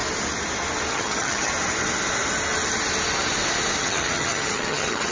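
Steady, even hum and rush of an Indian Railways passenger train's sleeper coaches beside the platform, with a faint held tone and no sudden sounds.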